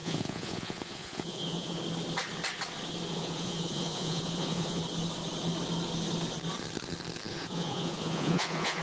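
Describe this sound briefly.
MIG welding gun tack-welding steel flat bar onto a frame jig.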